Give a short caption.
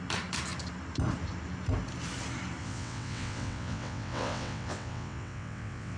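Handling noise from unpacking a 3D printer.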